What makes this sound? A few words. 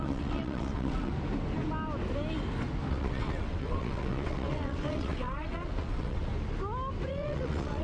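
freight train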